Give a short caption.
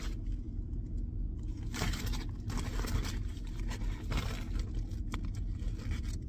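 Foil-and-paper sandwich wrapper crinkling and tearing as it is pulled open by hand, in irregular rustling bursts with short pauses.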